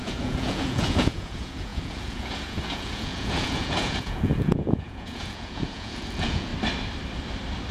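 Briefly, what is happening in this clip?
Regional electric passenger train running past on the station tracks, its wheels clattering over rail joints and points, with a faint whine falling in pitch as it goes by.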